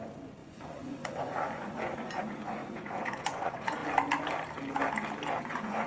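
Blended watermelon juice pouring and trickling through a stainless steel mesh strainer into a bowl, then a spatula stirring and scraping the pulp against the mesh, with many small irregular clicks and scrapes from about a second in.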